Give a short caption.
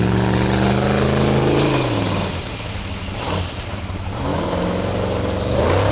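Formula Offroad buggy's engine running.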